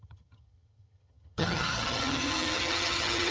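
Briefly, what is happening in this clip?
A few short knocks and clicks as the steel tube is set in the saw.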